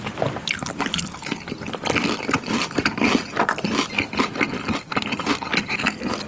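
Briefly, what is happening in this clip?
Close-miked eating of cold soy-milk noodle soup (kongguksu).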